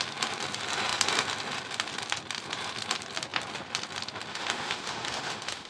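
A sphere of packed safety matches burning, crackling with many sharp pops over a steady hiss of flame as the flame dies down.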